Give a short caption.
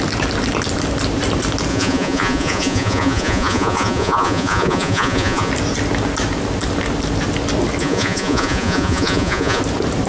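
A small dog eating a raw-food meal from a raised bowl: irregular wet chewing, licking and small clicks of the bowl and food, over a faint steady hum.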